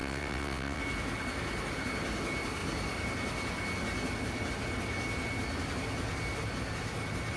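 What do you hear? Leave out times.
Steady din of a ship's engine-room machinery running, a constant low rumble with a thin high whine held over it.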